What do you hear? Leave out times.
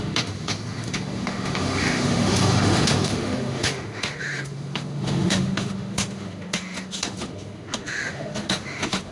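A knife chopping fish into pieces on a wooden chopping block: irregular sharp chops, sometimes several in quick succession, each knocking on the wood.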